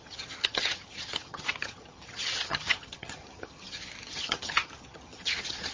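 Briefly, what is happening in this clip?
Glossy paper pages of a CD photo booklet being turned and handled: a run of irregular rustles and crinkles.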